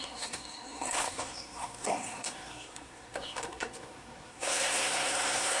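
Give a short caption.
Cordless power driver on a long extension running the carburetor and air-cleaner mounting bolts into a Honda GCV160 engine, in two short runs.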